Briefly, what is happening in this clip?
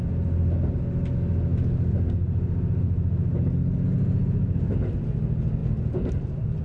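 KiHa 85 series diesel railcar running under way, its Cummins diesel engines giving a steady low drone, heard from inside the front cab area.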